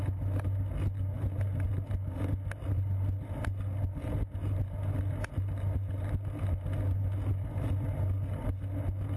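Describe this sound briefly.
Steady, loud, low rumble of a bicycle riding along a concrete path, picked up through the seat post by a GoPro camera in its housing.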